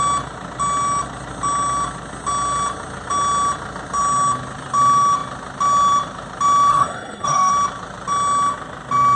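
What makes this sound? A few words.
crane beeper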